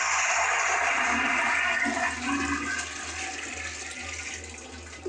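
Water poured from a plastic bucket into a large cooking pot: a splashing stream that holds for about two seconds, then tapers off as the bucket empties.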